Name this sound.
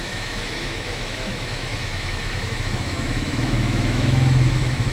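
vehicle engine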